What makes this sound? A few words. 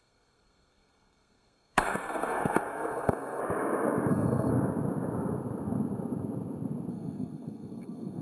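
rifle shot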